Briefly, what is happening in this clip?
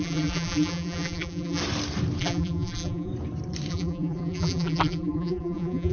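People eating at a table: biting and chewing.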